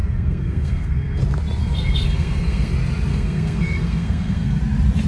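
Car's engine and road noise heard from inside the cabin: a steady low rumble while driving.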